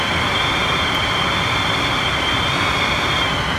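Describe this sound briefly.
Strong wind rushing over a phone's microphone on the open deck of a ship at sea, with a steady high whistle that wavers slightly in pitch.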